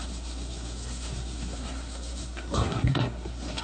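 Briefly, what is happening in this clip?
Lego set packaging, plastic parts bags and the paper instruction booklet being handled.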